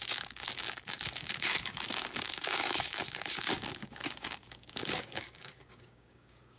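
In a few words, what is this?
card pack wrapper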